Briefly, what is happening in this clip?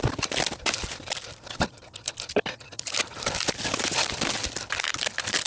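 Black plastic bin-bag wrapping, packing tape and cardboard being cut, torn and pulled off a tyred alloy wheel. Irregular rustling, crackling and ripping comes in bursts with brief pauses.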